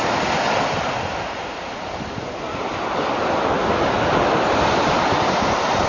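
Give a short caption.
Small sea waves breaking and washing up a sand beach, the surf noise swelling and ebbing in slow surges as each wave runs in and draws back.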